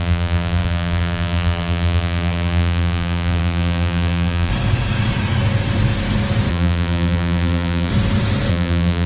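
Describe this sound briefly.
Steady rush of air around a Duo Discus glider's cockpit in flight, a low rumble with a hiss over it.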